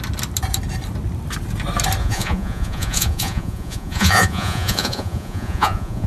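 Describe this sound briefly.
Hand ratchet and metal tools working the bolts of a steel rear differential cover: scattered metallic clicks and clinks.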